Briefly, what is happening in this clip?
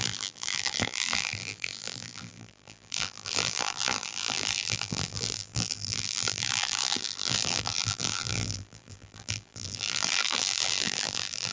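A roll of printed masking tape being unrolled and handled, the tape peeling off the roll with an irregular crackly, tearing sound and paper rustling against the fingers.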